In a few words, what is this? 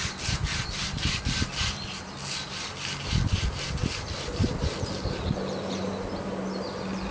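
hand scraping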